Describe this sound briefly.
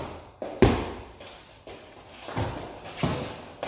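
Boxing gloves striking gloves and headgear in light sparring: a series of irregular sharp slaps.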